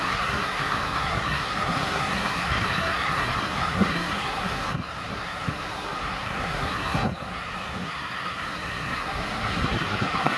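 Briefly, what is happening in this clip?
Narrow-gauge diesel locomotive engine running steadily while the locomotive stands still.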